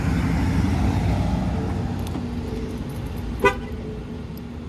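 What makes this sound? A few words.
car door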